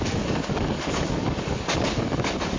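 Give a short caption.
Passenger train running at speed, heard from on board: a steady rumble and rush of air with the repeated clatter of the wheels over rail joints.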